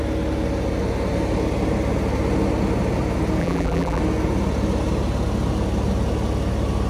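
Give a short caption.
Porsche 911 (996) Carrera's 3.6-litre flat-six engine idling steadily.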